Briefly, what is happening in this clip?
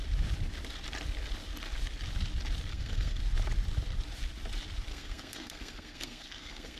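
Mountain bike riding along a dirt trail, heard from a camera on the bike: tyre noise and rattling, with heavy low rumble.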